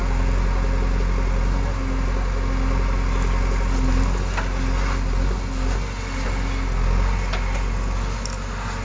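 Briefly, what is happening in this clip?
JCB 3DX backhoe loader's diesel engine running steadily while the backhoe arm digs and swings, with a few short knocks now and then.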